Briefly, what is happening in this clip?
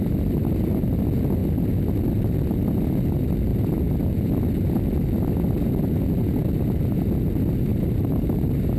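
Steady rush of airflow and engine noise from a plane in flight, picked up by a camera taped to the outside of its belly.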